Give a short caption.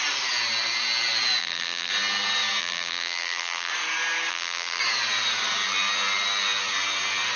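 Angle grinder cutting into the metal outer shell of an antique York safe: a steady, loud, high-pitched whine over a grinding hiss.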